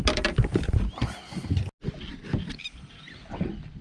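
Rapid thumps, knocks and splashing of a freshly netted barramundi thrashing in the landing net against the boat. The noise stops dead about two seconds in and gives way to quieter scattered knocks.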